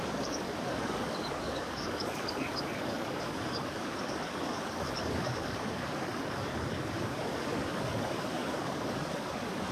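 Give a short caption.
Fast-flowing river water rushing steadily.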